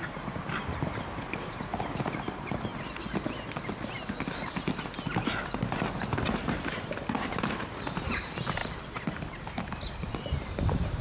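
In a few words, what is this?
horse hooves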